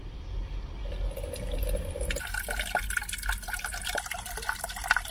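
Water pouring from a water container's spout into a stainless steel electric ramen pot, filling it with a steady splashing stream. The stream starts about a second in and gets louder and brighter a little after two seconds.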